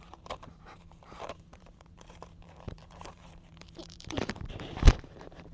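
Close handling noise: scattered rustles and light clicks as a toy and the camera are moved about, with one loud knock a little over four and a half seconds in.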